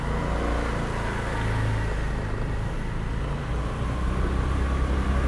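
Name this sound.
scooter engine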